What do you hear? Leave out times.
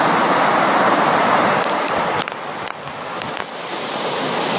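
Small surf washing onto a sandy beach, a steady rushing that swells and eases.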